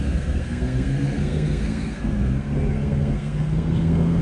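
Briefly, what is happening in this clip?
Car engine and road noise heard inside the cabin.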